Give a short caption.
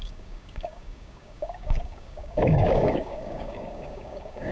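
Muffled underwater sound picked up by a GoPro in its waterproof housing: water gurgling and swirling around the case, with scattered knocks and clicks from the case being moved.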